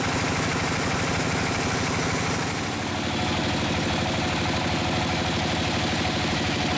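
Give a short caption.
Band sawmill running steadily.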